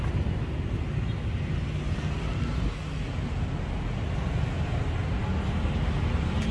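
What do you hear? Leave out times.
Steady street traffic noise from passing motor vehicles.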